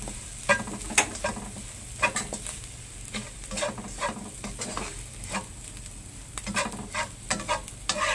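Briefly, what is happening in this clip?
Plastic spatula stir-frying chopped dried shrimp in a nonstick wok: irregular scrapes and taps against the pan over a faint steady sizzle.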